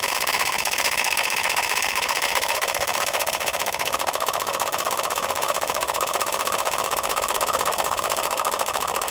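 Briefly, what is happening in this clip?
Homemade two-coil electromagnetic engine running, a steady, fast mechanical clatter like a sewing machine as its coils pull the pistons and crank.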